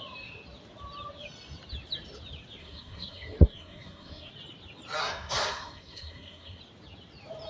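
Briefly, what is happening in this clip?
A flock of chickens clucking, with many short, high chirps throughout.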